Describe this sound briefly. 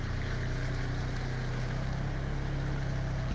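A side-by-side utility vehicle's engine running under way, its pitch shifting a few times with speed, with tyres splashing through muddy water and the chassis rattling over rough ground.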